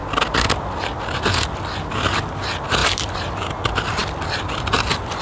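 Knife blade shaving thin curls down a wooden stick to make a feather stick: a string of short, dry scraping strokes, irregular, roughly one or two a second.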